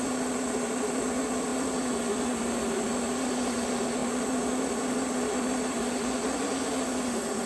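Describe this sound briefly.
MAP gas torch flame burning steadily with a constant rushing hiss and a low hum while it heats a small brass aeolipile.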